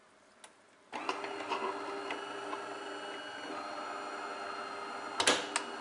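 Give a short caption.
V-Zug Supremo XSL built-in fully automatic coffee machine making an espresso: its motor and pump run in several spells with quiet pauses between.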